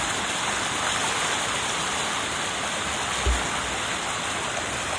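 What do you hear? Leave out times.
Swollen, muddy Katsura River in flood after torrential rain, rushing steadily as a broad, even hiss.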